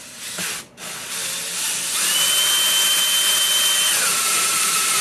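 Cordless drill spinning a hole saw that cuts through a plastic tote lid. After a brief burst it runs steadily with a high motor whine that drops to a lower pitch about four seconds in.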